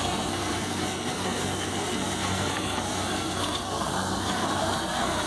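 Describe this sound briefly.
Borewell drilling rig running steadily, its engine and machinery making a continuous heavy noise as muddy water is blown up out of the freshly drilled bore.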